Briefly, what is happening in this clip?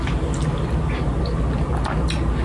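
A person eating with a spoon from a small plastic container: soft chewing and scattered small clicks.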